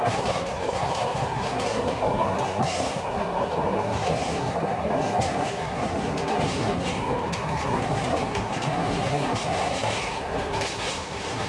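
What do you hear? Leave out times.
City tram car running along its line, heard from inside the passenger saloon: continuous rumble and rattle with the wheels clacking over rail joints.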